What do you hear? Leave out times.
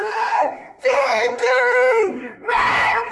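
A man shouting a chant in long, drawn-out yelled notes.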